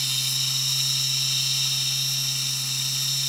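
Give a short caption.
Ryobi circular saw running continuously as it rips a 2x12 board lengthwise along the grain, a steady whine that dips briefly in pitch a few times.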